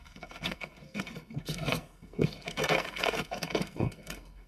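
Irregular handling noises, short clicks, scrapes and rustles, as a container is opened and tipped to move a scorpion into a terrarium, with one sharp click about two and a half seconds in.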